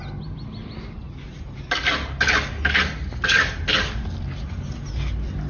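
A quick run of about five short scraping noises, with faint bird chirps before them.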